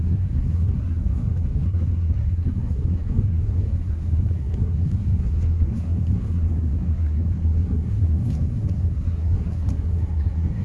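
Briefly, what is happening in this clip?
Steady low rumble of a passenger train running at speed, heard from inside the carriage, with a few faint clicks.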